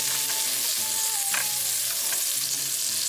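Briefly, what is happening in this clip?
Sliced smoked sausage and chopped onion sizzling loudly in a hot oiled frying pan, with occasional sharp clicks and pops as the pieces are turned with tongs. The sizzle jumps louder a moment in, just after the onions go in.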